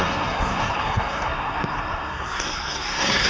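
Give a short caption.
Axial SCX-10 RC scale crawler working slowly over loose dirt and stones.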